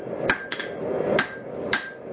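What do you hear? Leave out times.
Hand hammer striking glowing Damascus steel on an anvil, shaping a cleaver blank.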